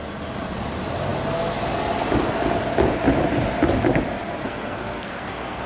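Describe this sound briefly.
Diesel engine of a rail-carrying track-maintenance motor car running as it moves along the track, with a faint whine.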